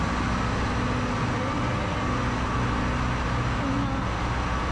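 Idling diesel train engines at a station: a steady, even drone with a low hum and a few constant tones over it.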